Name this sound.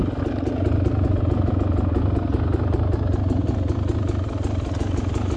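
dirt bike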